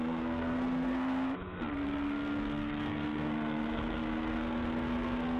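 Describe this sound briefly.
KTM Duke 125 single-cylinder four-stroke engine pulling hard through the gears: the pitch climbs and drops sharply at each upshift, several times.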